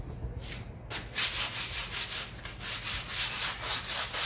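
Sandpaper scraping by hand over the rusty steel bead seat of a tractor wheel rim, taking off rust and build-up. Quick back-and-forth strokes, about three a second, faint at first and much louder from about a second in.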